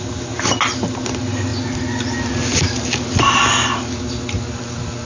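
Eating sounds from leche flan taken with a metal spoon from a plastic tub: two sharp clicks, about a second in and near the three-second mark, and a short breathy burst just after, over a steady low hum.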